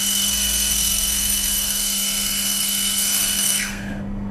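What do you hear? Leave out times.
1500 W handheld fiber laser welder firing on 3.8 mm carbon steel: two short bursts.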